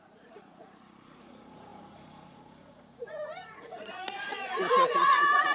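Children and onlookers shouting during a kabaddi game. The voices break in about two and a half seconds in and grow loudest near the end, after a quieter start with a faint low hum.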